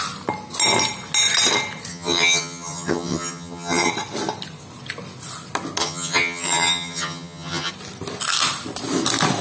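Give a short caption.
Metal spoon clinking and scraping against a ceramic plate while eating, a long series of sharp clinks that come in quick runs.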